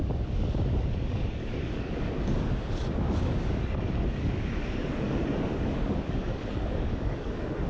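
Ocean surf breaking and washing over the shore rocks, mixed with strong wind buffeting the microphone; a steady, loud rush.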